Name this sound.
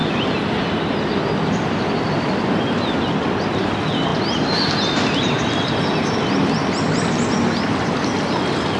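ambient noise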